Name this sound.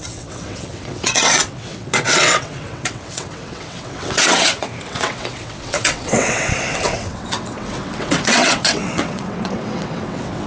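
trowel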